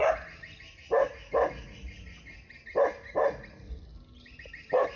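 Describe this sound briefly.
Dogs barking repeatedly in short clusters of sharp barks.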